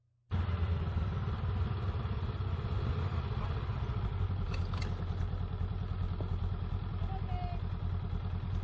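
Motorcycle engine running at low speed with steady wind noise on the rider's onboard camera, cutting in about half a second in. A short clatter about four and a half seconds in, as a learner's motorcycle tips over at low speed onto the uneven road edge.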